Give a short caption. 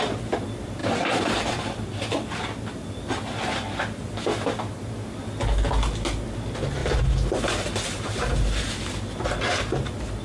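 Cardboard trading-card hobby box and foil card packs being handled: the box flap opened, packs slid out and set down.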